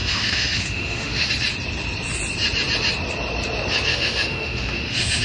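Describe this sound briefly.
Night insect chorus.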